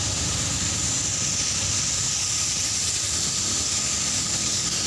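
Steady engine drone from a moving vehicle, with an even hiss of tyres and spray on a rain-wet road, heard from inside the open-sided vehicle.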